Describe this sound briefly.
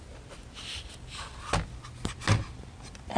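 Plastic HP Pavilion 15 laptop being handled and its lid opened.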